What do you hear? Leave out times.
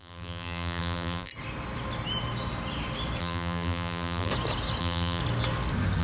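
Birds chirping and twittering over a steady outdoor background hiss.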